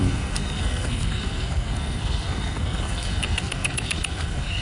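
A small animal gives a rapid run of sharp, high chirping clicks, about eight in a second, starting a little after three seconds in, over a low steady background rumble.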